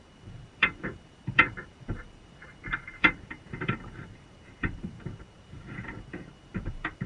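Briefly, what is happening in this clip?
Dungeness crab's legs clicking and scraping on the crab trap's wire mesh underwater.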